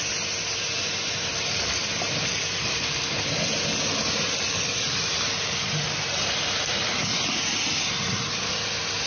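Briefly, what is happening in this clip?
Cylinder vacuum cleaner running, its floor head sucking along bare wooden floorboards: a steady rushing hiss over a constant motor whine, rising and falling a little as the nozzle moves.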